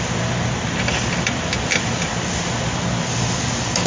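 Light, sharp clicks of small parts being handled as the fuel pump access cover and its nuts are fitted by hand. There is one click at the start, three in quick succession about one and a half seconds in, and another near the end, over a steady low hum.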